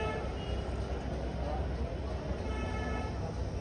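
Busy street traffic noise with a vehicle horn tooting briefly at the start and again about three seconds in.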